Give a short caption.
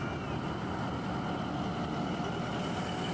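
Pakistan Railways GE U20C diesel-electric locomotive pulling a passenger train out of the station.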